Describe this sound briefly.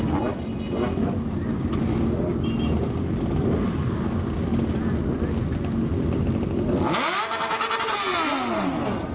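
Several sport motorcycles idle together with voices among them.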